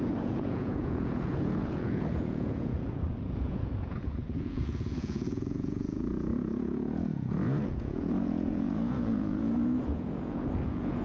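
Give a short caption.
Motocross bike engine heard from on board while riding, revving up and backing off again and again as the rider accelerates and slows, with wind rushing over the microphone.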